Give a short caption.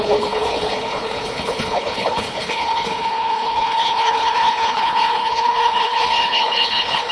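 Electric multiple unit local train approaching, giving a steady electric whine that slowly rises in pitch over the rumble of its wheels on the rails.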